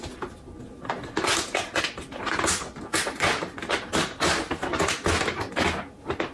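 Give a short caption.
Paper gift bag crinkling and rustling in a series of irregular crackles as it is handled and gifts are taken out of it.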